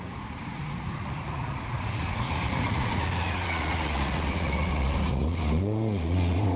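Mk2 Ford Escort rally car approaching at speed. Its engine note falls steadily as it lifts off, blips up and down quickly about five seconds in, then climbs as the engine revs hard and accelerates away.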